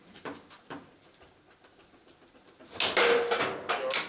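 Foosball ball and rods knocking on a table football table during play: a few faint taps early on, then from about three seconds in a quick run of loud, hard knocks with a short ringing tail.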